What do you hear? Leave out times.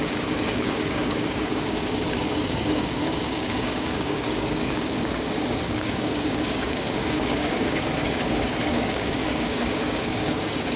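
Brown gravy with onions and hamburger steaks simmering in a skillet: a steady bubbling sizzle.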